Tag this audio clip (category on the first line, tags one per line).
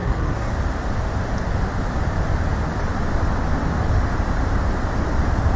Soundscapes > Nature
nature
phenological-recording
weather-data
Dendrophone
soundscape
data-to-sound
alice-holt-forest
raspberry-pi
modified-soundscape
field-recording
sound-installation
natural-soundscape
artistic-intervention